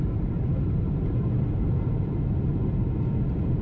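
Jet airliner's engines and airflow heard from inside the cabin at a window seat in flight: a steady, loud, deep rumble that holds even throughout.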